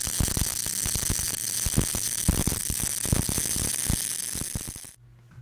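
Electric welding arc crackling and hissing steadily with irregular sharp pops, stopping about four and a half seconds in.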